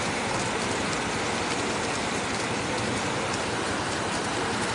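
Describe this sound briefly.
Heavy rain pouring steadily, an even, unbroken hiss of a tropical downpour.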